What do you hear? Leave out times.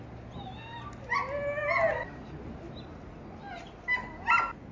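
Dogs in shelter kennels whining and barking.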